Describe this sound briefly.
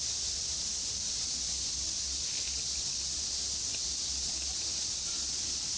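Cicadas buzzing in a steady, dense chorus, a continuous high-pitched shrill that never lets up, with a low rumble underneath.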